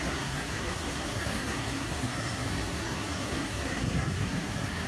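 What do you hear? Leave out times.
Blast furnace cast house during tapping, with the tap hole open and flaming: a loud, steady roar and hiss.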